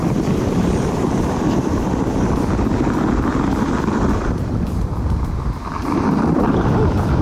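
Rubber snow tube sliding fast down a groomed snow slope: a steady rush of snow scraping under the tube and wind buffeting the microphone. The rush dips briefly about three-quarters of the way through, then picks up again.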